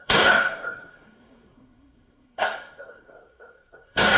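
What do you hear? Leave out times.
Weight plates on a plate-loaded one-hand deadlift handle (a Plateau Buster loaded to about 200 pounds) clanging and ringing as the weight is lifted and set back down for repeated reps.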